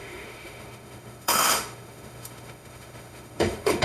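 Metal spoon clanking once against a stainless-steel pot, ringing briefly, then two or three quick clinks as a glass lid is set on the pot near the end.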